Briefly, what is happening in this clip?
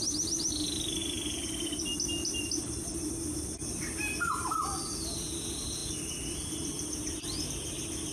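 Birds chirping and calling: short falling whistled notes, repeated chirps and quick rattling trills.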